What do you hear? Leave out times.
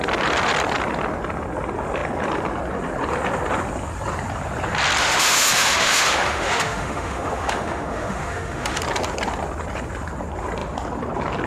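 Wind rushing over the microphone of a camera on a moving vehicle at road speed, over a steady low rumble, with scattered small knocks.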